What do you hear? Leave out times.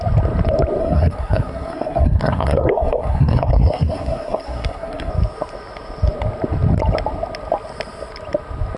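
Underwater sound of scuba divers breathing through their regulators: surges of exhaled bubbles rumbling and gurgling, over a steady hum.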